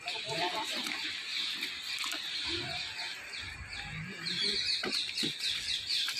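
A small bird chirping in quick repeated series of short, falling calls, several a second, with a couple of sharp knocks about five seconds in.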